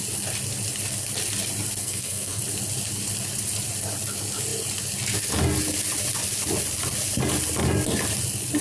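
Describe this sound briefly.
Vegetables sizzling in oil in a metal kadai, a steady hiss.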